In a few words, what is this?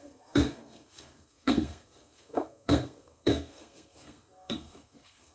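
rolling pin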